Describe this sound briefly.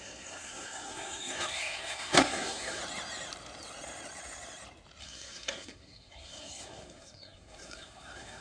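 Electric r/c Traxxas Slash short-course truck driving on dirt.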